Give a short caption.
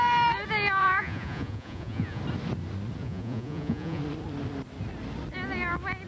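Steady low rumble of wind buffeting a camcorder microphone, mixed with ocean surf.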